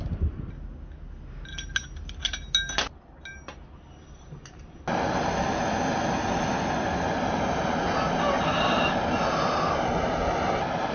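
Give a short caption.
A handheld heating torch blows with a steady, loud rushing hiss, in two long stretches, as it heats a small steel piece. Scattered clicks and light metal knocks come before and between the stretches.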